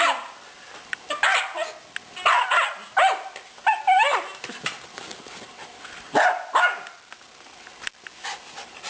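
Young puppy barking in excited play at a toy, a string of short, sharp barks with fewer and fainter ones in the last couple of seconds.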